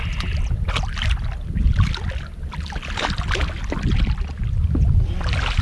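Redfish thrashing at the water's surface beside a kayak as it is scooped into a landing net. Irregular splashes come over a steady low rumble.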